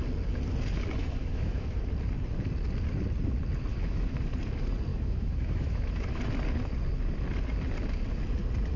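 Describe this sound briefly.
Wind buffeting the camera microphone of a mountain bike riding fast downhill, with the tyres rolling over a dirt trail and light rattles and clicks as the bike goes over bumps.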